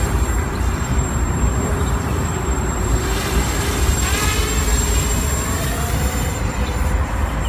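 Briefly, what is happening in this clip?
Graupner Alpha 250 racing quadcopter's electric motors buzzing in flight, the pitch wandering up and down as the throttle changes.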